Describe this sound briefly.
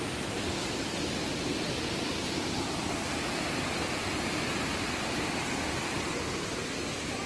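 Waterfall: a steady, even rush of water pouring over rocks.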